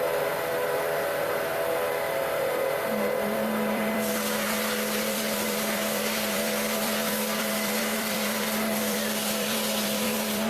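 Matsuura MC-600V vertical machining center running under power, with a steady multi-tone whine as its table and spindle head traverse. A lower steady hum joins about three seconds in, and a loud hiss starts about four seconds in and cuts off shortly before the end.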